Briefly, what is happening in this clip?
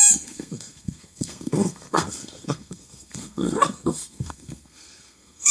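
A loud French-fries-shaped squeaky toy squeaking as an 8-week-old Dalmatian puppy bites and squeezes it.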